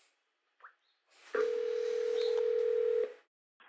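Telephone ringback tone on an outgoing call: one steady ring of about two seconds while the call waits to be answered, after a faint click.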